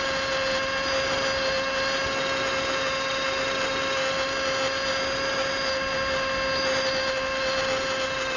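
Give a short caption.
Bixler 1.1 RC plane's 2620 1900 kV brushless outrunner motor and propeller, heard from the onboard camera.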